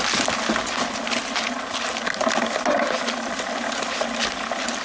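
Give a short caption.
Wind buffeting the microphone of a camera on a moving mountain bike.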